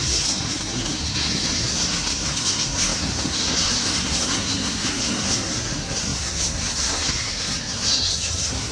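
Steady outdoor background noise: a continuous low rumble with a few faint, short high chirps over it, the clearest about eight seconds in.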